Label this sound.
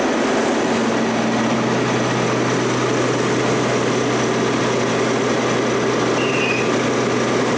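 fire engine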